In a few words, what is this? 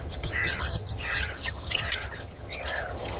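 crow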